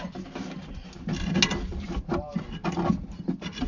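Irregular metallic clicks and scraping of hands and a tool working at the fuel filler neck's bracket under the body, loosening the 10mm bolt that holds it.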